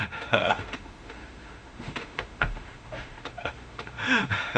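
A man laughing in two bursts, one at the start and a longer one about three and a half seconds in.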